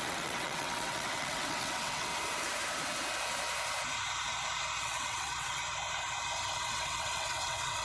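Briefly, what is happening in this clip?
MAN marine diesel generator engine running at steady speed, a loud even engine-room drone with a steady whine.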